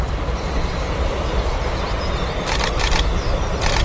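Distant narrow-gauge steam locomotive working a train: a steady low rumble, with breathy exhaust chuffs about once a second in the second half. Small birds chirp now and then.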